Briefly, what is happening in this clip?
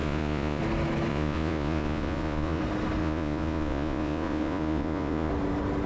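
Can-Am X3 side-by-side driving steadily along a gravel road, its engine note drifting gently up and down over tyre and wind noise.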